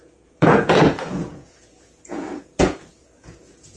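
A cast-iron skillet being handled and set down on a cast-iron trivet on a kitchen counter. There is a loud scraping shuffle just after the start, a softer one a little later, and one sharp clunk near three seconds.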